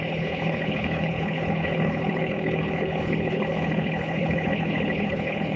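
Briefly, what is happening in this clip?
John Deere 1025R compact tractor's three-cylinder diesel engine running steadily while it drives the loader hydraulics to pull the 120R loader onto its mounts.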